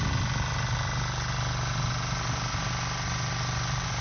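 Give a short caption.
Motocultor (walk-behind rotary tiller) engine running steadily with a rattling drone while its tines mill the soil.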